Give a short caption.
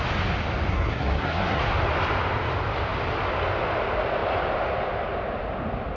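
Qantas Airbus A380's four Rolls-Royce Trent 900 turbofans running at taxi power as the jet rolls past.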